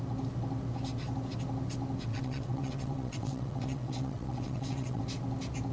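Felt-tip marker writing on paper: a series of short, scratchy strokes, over a steady low hum.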